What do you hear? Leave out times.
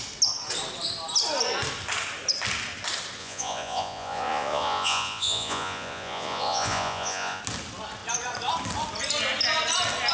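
A basketball bouncing and thudding on a hardwood gym floor during play, with players' voices calling out. The sounds ring in a large hall.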